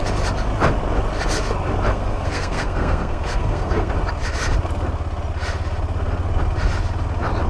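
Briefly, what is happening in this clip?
A vehicle engine running steadily under load over rough, rocky ground, with frequent knocks and rattles from the body and suspension.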